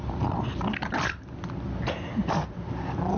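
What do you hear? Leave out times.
French bulldog growling in short bursts as it chews a toy, with frequent sharp clicks throughout.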